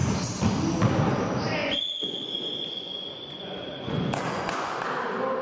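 A referee's whistle blown in one long, steady blast of about two seconds, starting about two seconds in with a quick upward slide into its pitch. Before it, a basketball bounces and thuds on the hall floor among court noise.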